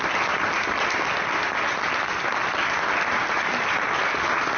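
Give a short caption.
Audience applauding.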